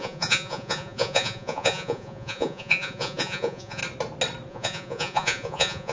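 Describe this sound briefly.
Metal spoon clinking against the inside of a glass measuring cup while stirring a liquid mixture.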